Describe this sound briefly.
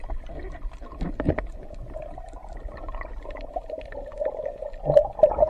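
Muffled underwater sound picked up through a waterproof camera housing: water moving, handling knocks and a wavering mid-pitched hum as a spiny lobster is gripped in a gloved hand.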